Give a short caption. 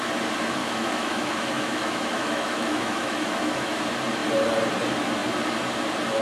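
Steady whirring room hum, like a fan or air conditioner running, with two brief faint sounds over it later on.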